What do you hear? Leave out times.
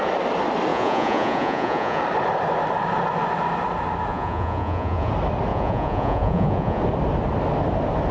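Freight trains passing.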